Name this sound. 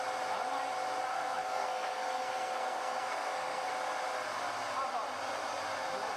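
spindle moulder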